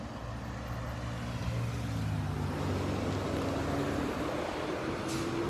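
Road traffic: a motor vehicle engine's steady low hum, with its pitch rising gradually through the second half as the vehicle speeds up.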